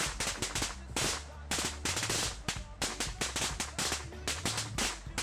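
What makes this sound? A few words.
firecrackers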